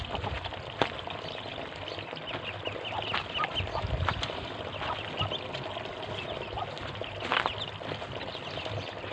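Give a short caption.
A flock of Muscovy ducklings peeping continuously, many short high calls overlapping into a steady chorus, with a few sharp clicks mixed in.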